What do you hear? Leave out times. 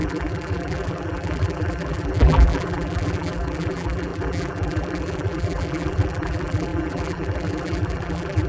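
Diesel railcar's engine idling with a steady low hum.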